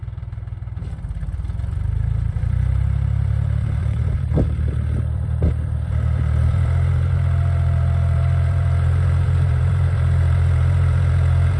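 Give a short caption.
DongFeng 244 mini tractor's diesel engine running steadily under power.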